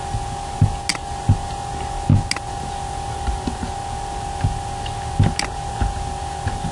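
A few computer mouse clicks and soft knocks, scattered and separate, over a faint steady electrical hum.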